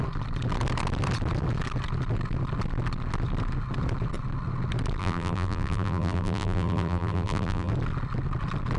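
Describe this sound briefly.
Heavy wind buffeting on an action camera's microphone during a fast mountain-bike ride, with constant rattling and sharp clicks from the bike jolting over a rough dirt and gravel trail.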